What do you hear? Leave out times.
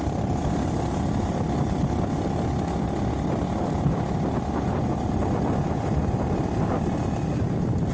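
Wind noise buffeting the microphone over the steady running of a moving vehicle, heard from on board.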